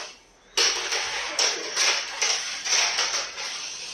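Steel tape measure being pulled out and drawn along a wooden floor: a rattling, scraping noise in quick uneven pulls that starts suddenly about a second in.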